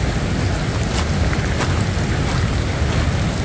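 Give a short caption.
Steady rain falling, with scattered sharp ticks of individual drops and a low rumble underneath.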